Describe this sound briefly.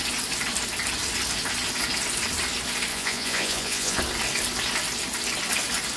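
Steady hiss with faint scattered crackles from a wok heating on a lit gas burner.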